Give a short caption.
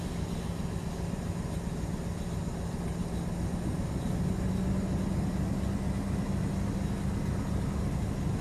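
A Class 56 diesel locomotive runs slowly past with a steady engine hum.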